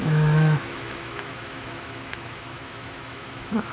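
A man humming one short, steady note near the start, then quiet room tone until a brief "uh" at the very end.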